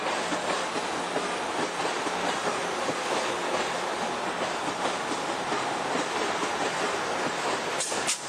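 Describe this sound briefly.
Amtrak Pacific Surfliner train rolling into the station.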